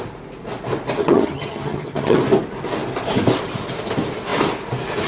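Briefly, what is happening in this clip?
Cardboard box and packing material being handled and pulled apart, with scattered rustles and a few sharp knocks.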